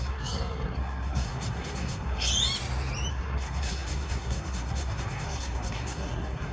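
Garlic cloves being grated on a fine metal rasp grater, a soft repeated scraping. A bird chirps over it, briefly about half a second in and again in a longer run of high chirps around two and a half seconds in.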